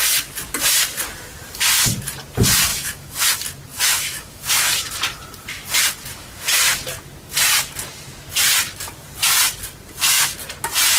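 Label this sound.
spray bottle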